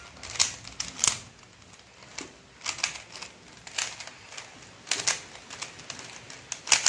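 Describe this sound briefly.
A plastic 3x3 Rubik's cube being turned quickly by hand: irregular sharp clicks of the layers turning and snapping into place, often in quick runs of several.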